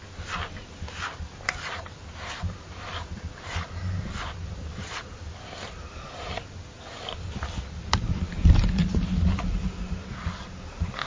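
A pet slicker brush raked through a cat's fur, a faint scratchy stroke about one and a half times a second. About seven and a half seconds in comes a louder, low muffled bump.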